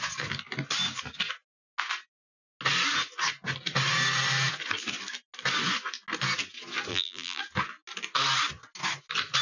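Cordless drill-driver backing out the screws that hold a plastic skirting board, in a series of short stop-start runs. There is a pause of about a second about one and a half seconds in.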